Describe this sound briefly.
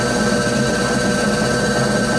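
Electric pottery wheel's motor running with a steady hum.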